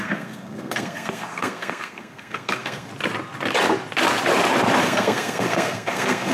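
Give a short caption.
Trading-card packaging being handled: foil card packs and cardboard boxes rustling and crinkling, with irregular sharper crackles and knocks.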